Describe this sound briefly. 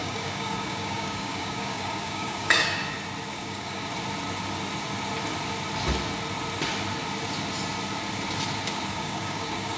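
Chicken frying in a lidded stainless steel pan on a gas burner.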